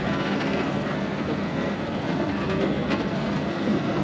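Moored car ferry Ferry Kudaka III with its engines idling: a steady low hum under an even rushing noise.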